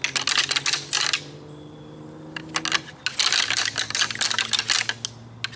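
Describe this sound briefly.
A pair of deer antlers rattled together by hand.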